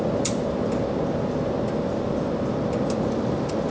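Howard Miller grandfather clock's German-made nine-tube chime movement ticking, with one sharp, loud click about half a second in and fainter clicks later, over a steady hiss.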